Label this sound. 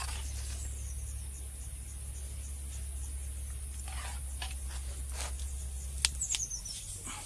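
spoon in pot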